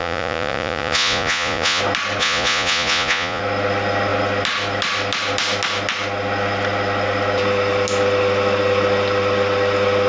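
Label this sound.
metal shaper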